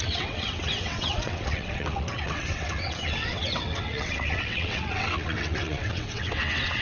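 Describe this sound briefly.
Birds in an aviary calling and chirping, many short calls overlapping all through.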